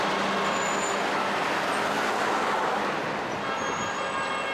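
CSR electric multiple unit rolling slowly over the track: wheel-on-rail rumble with a steady low hum from the train, easing off slightly.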